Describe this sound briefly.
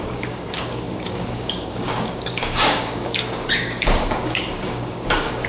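Eating sounds: chewing and lip smacks with occasional clinks of spoons on dishes, short and scattered, over a steady low hum.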